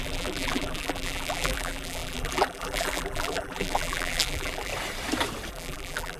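Small wind-driven waves lapping and splashing against a rocky shoreline in quick irregular slaps, over a steady low rumble of wind on the microphone.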